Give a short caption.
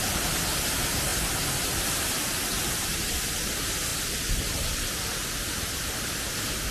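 Waterfall splashing into a rocky pool.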